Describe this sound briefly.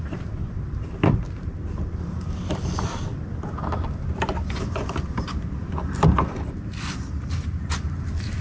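Hand work on a Sprinter van's grey plastic door trim panel: scattered clicks and taps as Torx screws are backed out and the panel is handled.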